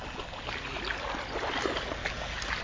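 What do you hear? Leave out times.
Steady outdoor wind and water noise.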